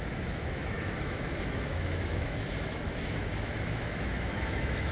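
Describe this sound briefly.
Traffic on a wet city street in the rain: a steady hiss of tyres on wet road and rain.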